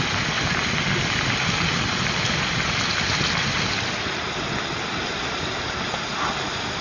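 Potato sticks frying in hot oil in a cast-iron pan: a steady sizzle that eases slightly in the second half.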